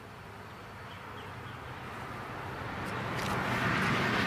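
A vehicle approaching along the road, its noise growing steadily louder.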